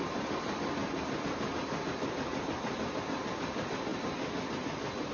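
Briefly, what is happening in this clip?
Circular copper-wire braiding machines running, their bobbin carriers circling with a fast, steady clatter.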